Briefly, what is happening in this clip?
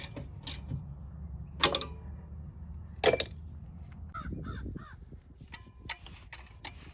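Steel cultivator tines and mounting hardware clinking and knocking against a Hoss double wheel hoe's metal frame as they are bolted on with hand tools.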